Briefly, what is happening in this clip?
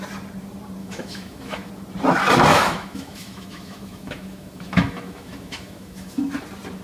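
Metal collection canister being fitted onto a Husky Storm central vacuum power unit: a series of clunks, scrapes and clicks as it is pushed into place and its plastic side latches are worked.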